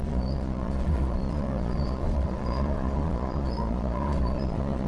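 Red Line light rail car running along the track, heard from inside the car: a steady low rumble with a constant hum.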